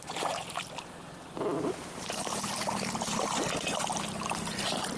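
Water splashing and trickling, with a run of small irregular splashes and clicks starting about two seconds in.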